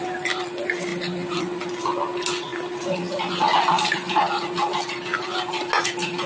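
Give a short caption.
Chicken bones being bitten and chewed close to the microphone, mixed with clicks and clinks of a steel plate being handled.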